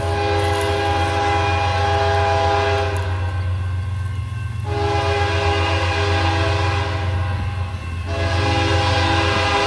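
Diesel locomotive air horn sounding a chord of several notes in long blasts for the grade crossing: one ending about three and a half seconds in, a second of about three seconds after a short gap, and a third starting just after it, over a steady low rumble.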